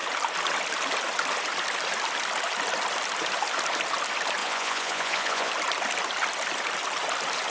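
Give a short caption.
Creek water flowing steadily, an even rush of running water with small splashes scattered throughout.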